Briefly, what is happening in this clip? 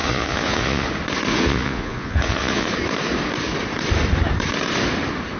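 Aerial fireworks display.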